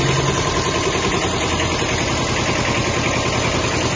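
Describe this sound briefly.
Kubota B5001 mini tractor's two-cylinder water-cooled diesel engine idling steadily.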